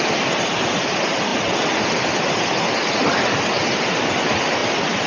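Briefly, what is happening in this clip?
Steady rush of the Bovska Skaklya waterfall, a tall two-tier mountain fall, with a few faint short knocks.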